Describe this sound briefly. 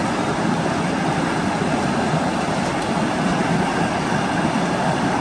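Steady rush of creek water running at an even level.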